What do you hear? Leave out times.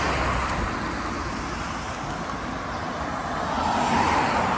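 Road traffic.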